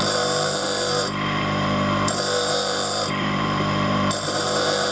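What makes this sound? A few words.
grinder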